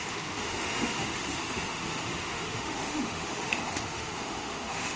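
Stream water rushing steadily over rocks, with a few light splashes near the end from a person moving in the water.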